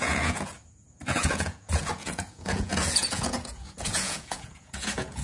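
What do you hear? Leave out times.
Styrofoam packing and a cardboard box being handled by hand as an embroidery machine is taken out of them.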